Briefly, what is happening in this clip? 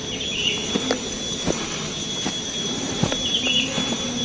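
Footsteps on a dirt forest trail.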